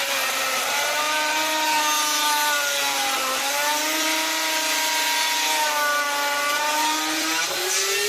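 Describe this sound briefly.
Electric hand planer on a homemade sliding jig, its motor running continuously while it shaves a board.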